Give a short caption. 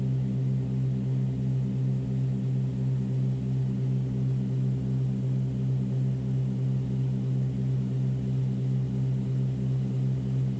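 The twin six-cylinder Continental piston engines and propellers of a Cessna 310R, heard from inside the cockpit in flight.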